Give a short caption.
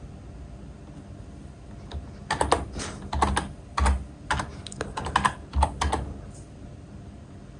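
Typing on a computer keyboard.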